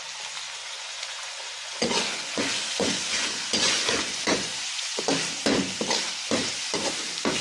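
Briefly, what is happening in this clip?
Minced mutton (keema) sizzling in oil in a metal pot while a perforated steel spoon scrapes and knocks against the pot in quick stirring strokes.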